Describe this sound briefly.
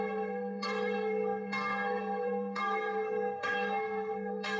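Bronze church bell cast in 1658, tuned to G♯3, swinging and ringing.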